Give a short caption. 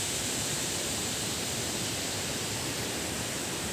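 Steady rush of whitewater rapids at a waterfall, a continuous even roar of churning water.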